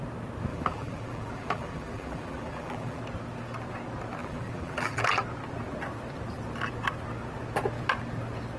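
Clear plastic packaging of a boxed toy micro submarine clicking and snapping as it is handled and opened: scattered sharp clicks, with a louder cluster about five seconds in and a few more near the end.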